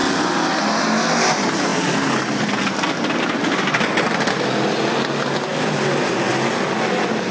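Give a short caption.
A field of super street dirt-track race cars running hard around the oval, several engines at once, their pitch rising and falling as the cars pass.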